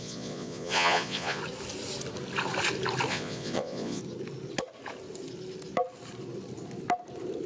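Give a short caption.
Bamboo stake being worked into the muddy pond edge.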